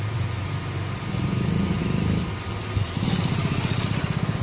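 Small sprayer engine running steadily while driving the spray gun. About two and a half seconds in it throbs in a rapid, even pulse for a second and a half, with a rise in hiss.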